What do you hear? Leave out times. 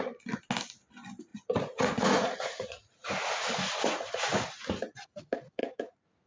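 Cardboard carton and styrofoam packing scraping and crackling as a boxed laser printer is slid out, with plastic wrap rustling.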